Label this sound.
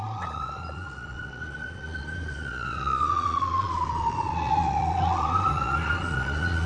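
siren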